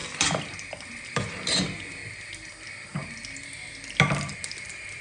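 Ladle stirring tarhana soup in a stainless steel pot: the liquid sloshes and swishes in about five uneven strokes.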